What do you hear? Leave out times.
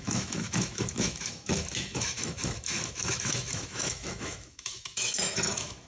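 Knife sawing through the crisp crust of a sourdough loaf on a wooden cutting board.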